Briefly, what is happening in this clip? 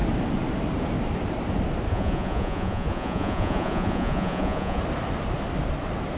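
Wind buffeting the microphone over a steady wash of sea surf, with no voices.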